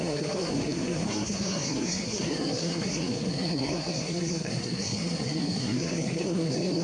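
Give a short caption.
Outdoor ambience.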